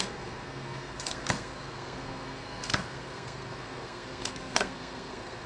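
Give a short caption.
Knife strokes cutting and scraping the flesh off an alligator gar's backbone.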